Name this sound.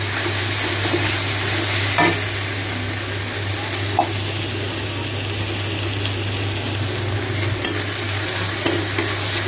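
frying onions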